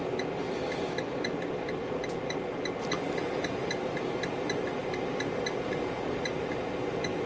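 Steady low hum with light, even ticking about four times a second, from an amplifier dyno bench while a compact mono car amplifier is driven with a 40 Hz test signal into a 4-ohm load.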